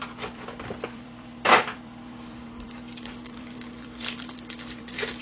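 Foil trading-card pack being torn open by hand: small crackles and crinkles, with one short loud rip about one and a half seconds in and a couple of smaller tears near the end.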